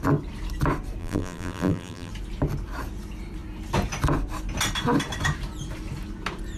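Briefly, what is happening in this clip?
Kitchen knife slicing red bell peppers on a wooden cutting board: irregular knocks of the blade on the board, some sharper and louder than others.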